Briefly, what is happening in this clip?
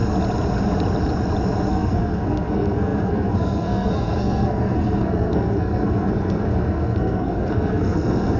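Steady low underwater rumble picked up by a camera beneath the surface.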